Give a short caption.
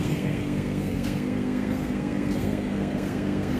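Roadside highway traffic: a steady low engine hum throughout, with vehicles passing on the road.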